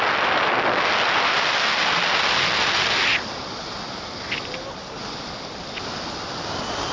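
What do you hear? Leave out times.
Wind rushing over the camera microphone in flight on a tandem paraglider.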